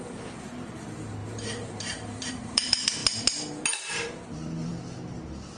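Light metal-on-metal taps and clinks from a small steel hand tool being handled. A few soft taps come about one and a half seconds in, then a quick run of about five sharp, ringing clicks, then a brief ringing scrape.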